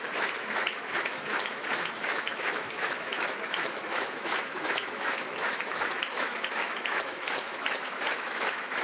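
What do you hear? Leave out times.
Large theatre audience applauding at a curtain call, a dense, steady clapping that neither builds nor dies away.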